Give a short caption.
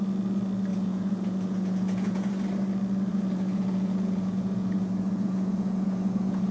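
Steady low hum of room tone, unchanging throughout.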